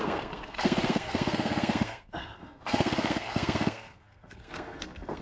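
Unupgraded G&G F2000 airsoft electric rifle firing on full auto: a fast, even rattle in four short bursts, two pairs about a second apart.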